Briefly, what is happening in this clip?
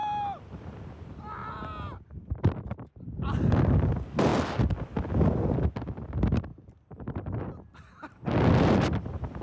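A rider's high-pitched scream at the launch of a Slingshot reverse-bungee ride.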